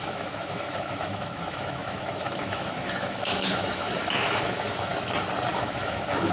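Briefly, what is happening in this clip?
Chicken simmering in its own released juices in an aluminium pot: a steady low bubbling hiss.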